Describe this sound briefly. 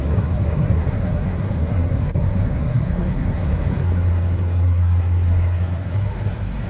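Workboat engine running with a steady low rumble as the landing craft pulls away from the slipway.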